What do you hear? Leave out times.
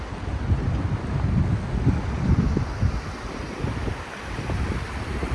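Gusty wind buffeting the microphone, a rumble that rises and falls in gusts over a steady hiss.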